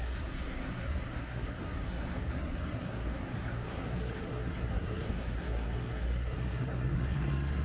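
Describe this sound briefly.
City street ambience: steady traffic noise from cars on the adjacent street, with people's voices in the background.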